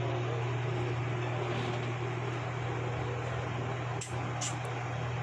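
Evaporative air cooler's fan running with a steady low hum.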